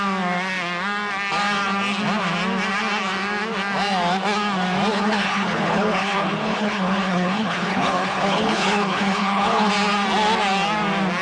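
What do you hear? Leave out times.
Several motocross bikes racing through a sandy corner, their engines revving hard and overlapping, each pitch rising and falling as the riders accelerate and shift.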